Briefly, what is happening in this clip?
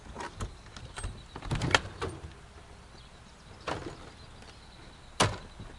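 Rear entry door of a vintage Slumber Queen slide-in truck camper being unlatched and swung open: a few scattered clicks and knocks.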